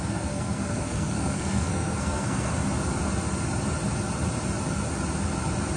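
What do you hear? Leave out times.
Steady rushing test noise played through a passive 15-inch PA speaker while its frequency response is measured.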